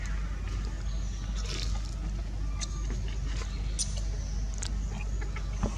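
Outdoor background: a steady low rumble with a few short, high chirps and clicks, the sharpest about three and a half seconds in.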